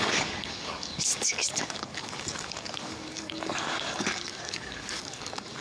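A small dog nibbling and licking at a person's fingers: scattered soft clicks and smacks, with a few faint crunches of gravel underfoot.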